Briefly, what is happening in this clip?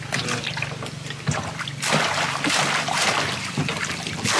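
Water sloshing around a small paddled boat.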